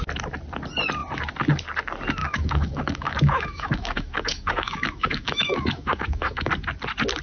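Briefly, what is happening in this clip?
Kittens feeding.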